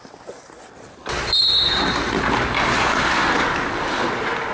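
A short whistle blast about a second in, then ice hockey skates scraping and hissing on the ice with a couple of sharp stick-and-puck knocks, the skating noise slowly fading toward the end.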